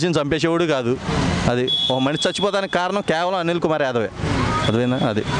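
A man talking in Telugu into a close microphone, with a short high steady beep sounding twice, about one and a half seconds in and again near the end.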